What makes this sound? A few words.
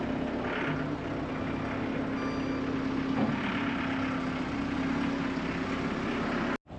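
diesel engine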